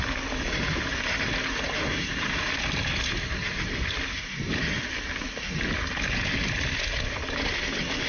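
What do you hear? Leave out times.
Downhill mountain bike ridden fast on a dirt trail: wind rushing over the microphone and tyres rumbling on the dirt, with frequent short knocks and rattles from the bike over bumps.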